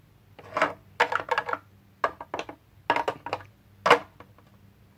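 Light plastic taps and clatters of a small toy figure being moved and tapped against a plastic toy house, coming in about five quick clusters.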